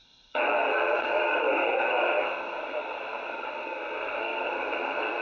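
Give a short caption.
Shortwave receiver's SSB audio between transmissions: a steady hiss of HF band noise, cut off by the receiver's audio passband top and bottom.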